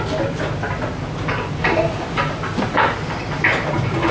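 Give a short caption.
Bass clarinet played with percussive extended technique: irregular, sharp key clicks with no held note standing out.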